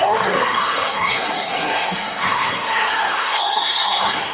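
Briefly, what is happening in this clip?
Basketball dribbled on a hardwood gym floor, with many spectators' voices chattering and calling out in the echoing gym.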